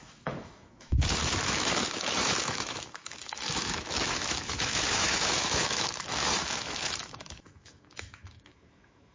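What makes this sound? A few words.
packaging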